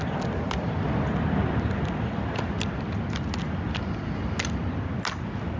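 A small hatchet striking a lithium-ion phone battery lying on a phone: a few sharp knocks, one about half a second in and the loudest near the end, with lighter taps between. The battery does not catch fire or vent.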